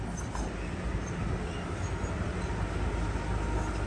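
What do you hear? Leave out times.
Heavy diesel earthmoving machinery running steadily, with scattered short clanks.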